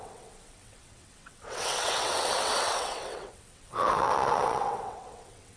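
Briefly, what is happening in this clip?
A man's slow, deep breathing while he holds a stretch.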